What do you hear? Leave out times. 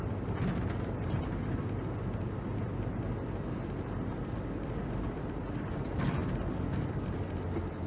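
Steady vehicle engine and road noise from driving slowly, a continuous low hum.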